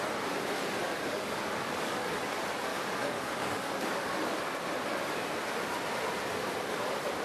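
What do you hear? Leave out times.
Steady, echoing din of an indoor swimming pool hall during a freestyle race: many voices shouting and cheering, blended with the splashing of swimmers doing front crawl.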